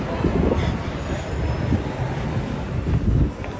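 Busy city street noise: a steady low rumble of traffic and passers-by, with a faint high-pitched squeal for a second or two in the middle.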